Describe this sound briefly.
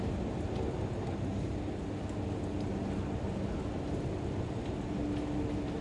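Long escalator running: a steady low mechanical rumble with a faint hum, heard while riding on it.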